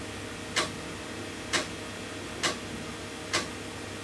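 Apple Disk II 5.25-inch floppy drive writing a DOS 3.3 disk image track by track. Over a faint steady hum, the head clicks as it steps to the next track about once a second, four times.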